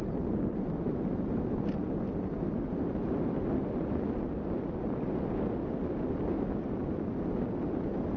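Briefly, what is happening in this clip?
Car driving fast along a gravel road: steady engine and tyre rumble under heavy wind noise on the microphone.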